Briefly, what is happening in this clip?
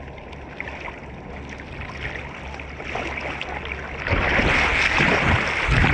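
Ocean water and wind rushing past a helmet-mounted GoPro while surfing.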